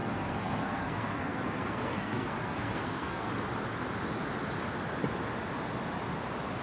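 Steady street ambience of city traffic, with one brief click about five seconds in.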